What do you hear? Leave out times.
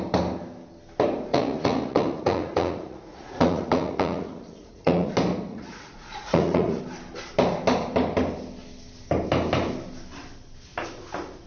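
Hammer tapping a large polished black stone floor tile to bed it down and level it in fresh mortar.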